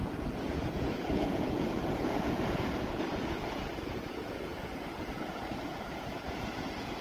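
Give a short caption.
Ocean surf breaking and washing up a sandy beach in slow swells.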